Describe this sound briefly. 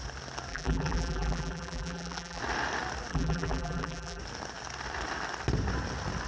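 Aerial fireworks display: shells bursting in an irregular series of sharp bangs, each trailing a low rumbling echo, over a steady hiss.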